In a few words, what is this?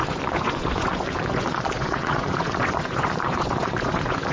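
boiling pot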